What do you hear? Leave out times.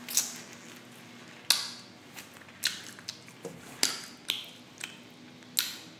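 Close-miked mouth sounds of eating sticky glazed pork ribs.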